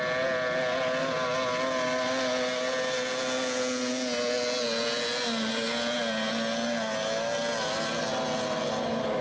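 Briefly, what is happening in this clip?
Several outboard-powered 30 hp tunnel racing boats running flat out, their engine notes overlapping in a steady drone with slight wavers and dips in pitch as the boats pass.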